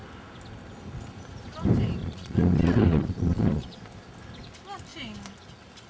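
Clip-clop of a llama's feet and a cart going along a road, with a person's voice in the middle for about two seconds.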